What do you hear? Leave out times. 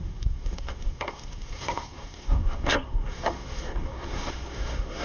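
Packed mud being scraped and knocked off a planter row unit's wheels with a metal hand tool, in irregular scrapes with about four sharp knocks; the row unit had plugged with mud from a burrow hole. One knock comes from a boot kicking the wheel.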